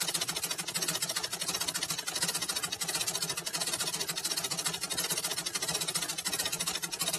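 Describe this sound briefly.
Antique treadle sewing machine stitching at a fast, steady rate, its needle clattering during free-motion embroidery.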